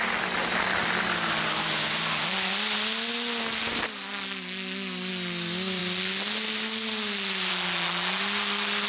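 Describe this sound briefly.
XJ470 hexacopter's electric motors and propellers buzzing in flight, heard from the onboard camera. The pitch wavers and swells briefly as the throttle changes, over a steady high whine and a rush of air.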